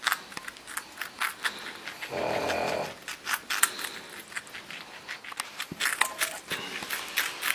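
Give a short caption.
Baby skinny pig gnawing and chewing a cube of raw beet, close up.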